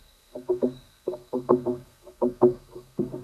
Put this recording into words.
woodpecker morning on the top of pine-tree. recorded with contact microphone